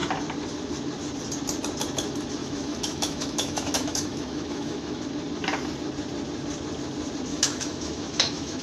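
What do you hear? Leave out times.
Steel mold of a hand-operated plastic injection molding machine clinking and clacking as its halves are separated and the molded white plastic parts are taken out, over a steady hum.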